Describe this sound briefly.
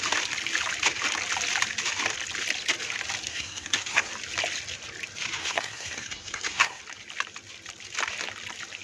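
Hands crumbling gritty chunks of red dirt into a basin of water and squishing the wet mud. There is a continual splashing and sloshing, with many small sharp splats as pieces drop into the water.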